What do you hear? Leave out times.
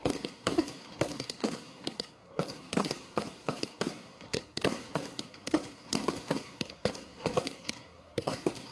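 Four Thunder Bomb firework cakes fired together.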